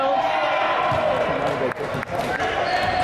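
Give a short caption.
Basketball dribbling and bouncing on a hardwood gym floor during a game, with players' and onlookers' voices echoing in the large gym.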